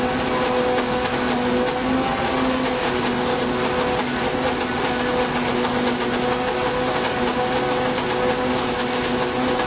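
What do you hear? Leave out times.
Countertop blender blending frozen fruit and milk into a smoothie, with no ice added, while its tamper is pushed down into the jar.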